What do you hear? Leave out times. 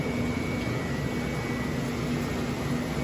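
Machinery of a running PP raffia plastic washing line: a steady, loud mechanical drone of electric motors and conveyors, with a constant low hum and a faint high whine above it.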